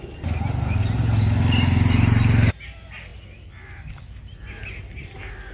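Outdoor ambience with birds chirping. A louder low rumbling noise builds over about two seconds and cuts off abruptly just before halfway.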